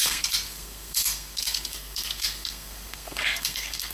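Typing on a computer keyboard: scattered keystrokes in small groups with short pauses between them.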